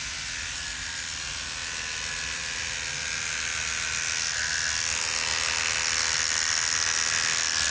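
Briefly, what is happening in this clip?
Electric hair clippers running steadily as they shave the hair of the scalp's donor area short.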